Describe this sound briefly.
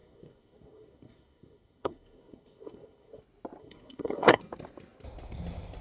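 A few separate sharp cracks of paintball markers firing.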